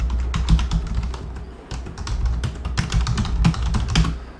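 Typing on a computer keyboard: runs of quick keystrokes in uneven bursts, stopping a little after four seconds in.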